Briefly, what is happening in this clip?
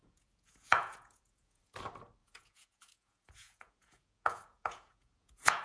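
Knife slicing a zucchini into rounds on a wooden cutting board, each cut ending in a crisp tap on the board.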